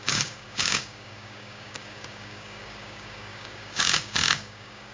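Cordless drill run in short trigger bursts, driving the bolts that hold the end cap on a golf cart motor: two quick bursts near the start and two more about four seconds in.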